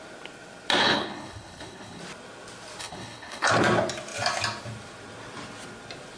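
Plastic parts of a Janome Green 19 sewing machine being handled: one sharp click about half a second in, then a sliding scrape near the middle as the removable extension table is pulled off the free arm to open up the bobbin area.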